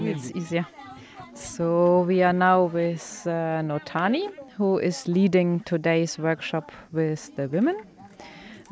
together with Donor Ncube, we talk to Notani Munkuli, an experienced weaver from Bunsiwa. Zubo Trust had sent her and five women from other wards for further training to Lupane Women Centre; now she's passing on her skills; Notani knows a lot about the practice of weaving in this area; what can she tell us about the history of the craft....?
Matabeleland North, Zimbabwe